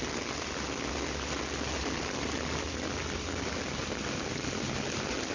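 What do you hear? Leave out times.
Heavy rain pouring down onto a flooded street in a dense, steady hiss.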